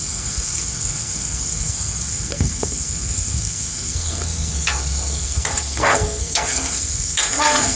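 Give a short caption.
Chopped peppers and onions sizzling in bacon grease on a flat-top griddle, a steady hiss.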